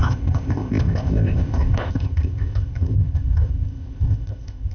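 Heavy storm rain pattering and ticking against an excavator cab, over a low rumble and a steady hum. One sharp click comes about two seconds in, and the whole sound fades down toward the end.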